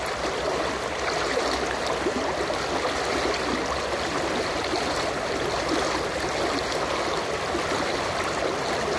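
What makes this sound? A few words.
river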